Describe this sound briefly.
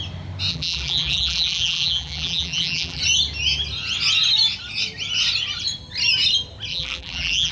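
A large flock of rainbow lorikeets calling without pause, a dense chatter of short, high calls.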